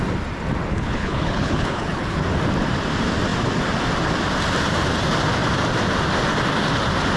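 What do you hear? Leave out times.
Ocean surf washing in, with wind on the microphone.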